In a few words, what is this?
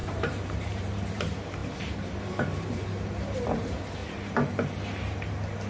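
spatula stirring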